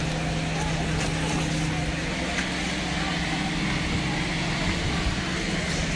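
Steady low mechanical hum of running machinery, with a few faint clicks.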